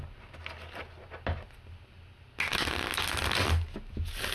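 A new deck of small tarot cards being shuffled: light scattered taps as the cards are worked between the hands, then, about two and a half seconds in, a loud rapid riffle as the halves are flicked together on the table, with a shorter burst near the end.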